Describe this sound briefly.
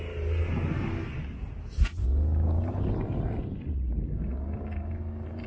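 Toyota 3UZ-FE V8 engine in a UAZ Patriot, revving up and falling back again and again as the SUV ploughs through deep snow, over a heavy low rumble.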